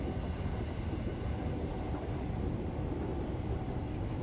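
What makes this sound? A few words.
electric train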